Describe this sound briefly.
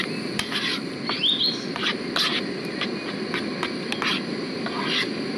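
Metal spoon stirring in an aluminium camping pot of chili heating on a small gas cartridge stove: many short clinks and scrapes over a steady low rush. Birds chirp in two stretches, early on and again later.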